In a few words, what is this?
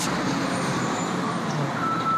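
garbage truck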